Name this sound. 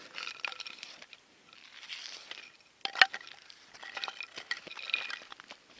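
snow and ice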